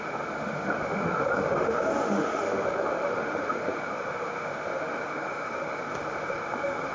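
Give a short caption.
Underwater sound through a camera housing: a steady bubbling crackle.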